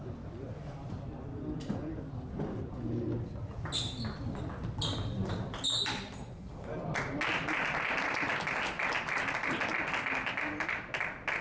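Table tennis rally: a celluloid ball clicking off bats and table, three sharp hits about a second apart, followed by spectators applauding the point, about halfway through, loud and lasting to the end.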